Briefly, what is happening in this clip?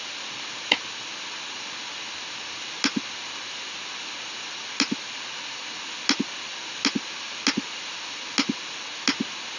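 Sharp, separate clicks of a computer keyboard and mouse, irregularly spaced and often in quick pairs, about twenty in all.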